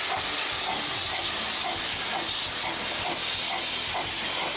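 Small steam tank engine in Thomas the Tank Engine livery moving slowly with a coach, hissing steam around its cylinders and giving a steady beat of exhaust chuffs about twice a second.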